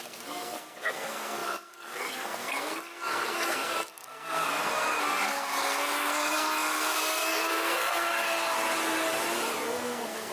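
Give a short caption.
Passing motor traffic.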